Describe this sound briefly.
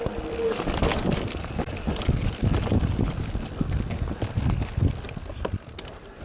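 Mountain bike riding over a rough trail: irregular knocks and rattling from the bike and tyres on the bumps over a low rumble.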